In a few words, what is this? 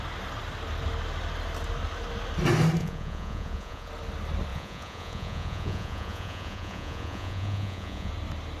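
vehicle engine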